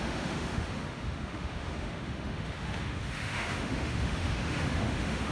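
Sea surf breaking and washing up a sand beach, with a brighter surge of wash about three seconds in. Wind buffets the microphone throughout.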